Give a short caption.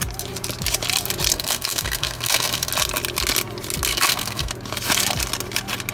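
Foil wrapper of a Panini Mosaic football card pack being torn and peeled open by hand.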